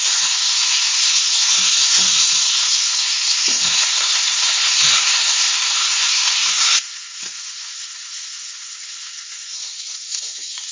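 Food frying with a steady sizzle, which drops abruptly to a fainter sizzle a little past halfway. A few soft knocks sound over it.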